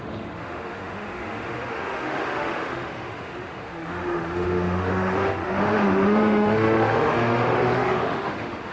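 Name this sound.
vehicle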